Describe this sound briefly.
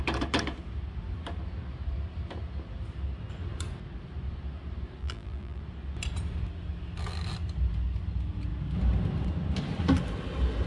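Scattered clicks and clinks of a metal spoon against oyster shells and the air fryer's metal basket as scallion oil is spooned onto the grilled oysters, over a steady low hum.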